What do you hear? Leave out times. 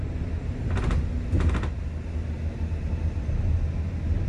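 A bus engine and drivetrain running as the bus drives, heard from inside the passenger saloon.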